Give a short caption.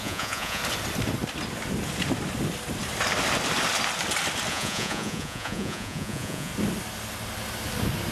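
High-reach demolition excavator working on a brick building: its diesel engine runs steadily while brick and debris crunch and tumble, with several stretches of louder rustling noise.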